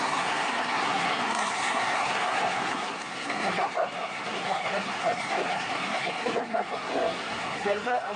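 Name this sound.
motor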